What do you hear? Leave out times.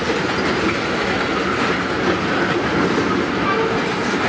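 Loaded railway tank cars of a slow freight train rolling past, a steady rolling noise with wheel clicks over the rails. The track is wobbly and sinks under the cars, which keeps the train slow.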